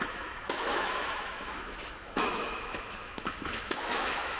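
Tennis balls struck by rackets in a rally, a sharp pop every second or two, each ringing on in the echo of a large indoor tennis hall.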